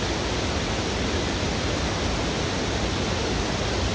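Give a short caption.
Steady rushing of river rapids, an even roar of fast-flowing water.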